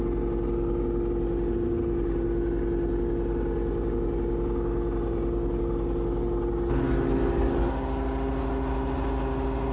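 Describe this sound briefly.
Homemade 5-litre V12 engine idling steadily in a land speed car.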